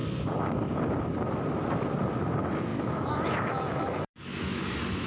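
Wind buffeting the microphone of a moving motorcycle, over the low steady hum of its engine. The sound cuts out completely for a split second about four seconds in.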